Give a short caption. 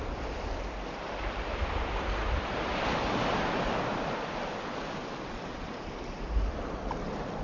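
Sea surf on a sandy beach: a steady wash of waves.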